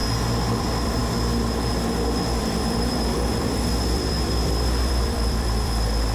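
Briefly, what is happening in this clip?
A de Havilland Canada DHC-6 Twin Otter seaplane's PT6A turboprop engines and propellers running steadily at taxi power on the water. They make an even low drone with a thin high whine held over it.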